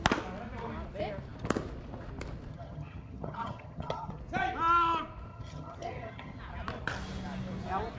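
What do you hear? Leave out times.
Softball players' voices calling across the field.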